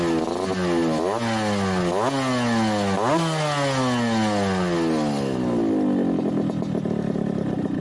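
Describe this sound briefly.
Yamaha RX-King two-stroke single-cylinder engine, breathing through a Mbah Ranto underbelly aftermarket exhaust, is revved again and again in short throttle blips, its pitch climbing and dropping with each one.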